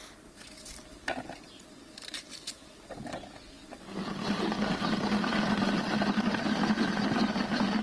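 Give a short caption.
Hand-cranked onion chopper turned in several runs, whirring steadily as its blades chop onion inside the plastic bowl. The runs get longer.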